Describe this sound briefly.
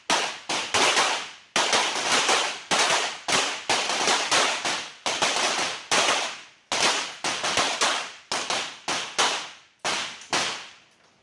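Several .22LR semi-automatic target pistols fired together by shooters on neighbouring firing points: dozens of sharp, overlapping shots in quick strings, each with a short echoing tail.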